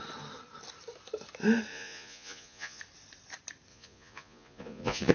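Fabric and paper scraps rustling and crinkling as they are handled on a journal page, with scattered light clicks and taps. Near the end there is a short cluster of louder knocks as a hot glue gun is set down on a cutting mat.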